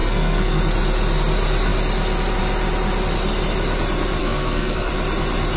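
Hyundai backhoe loader's diesel engine running steadily, heard from inside the operator's cab.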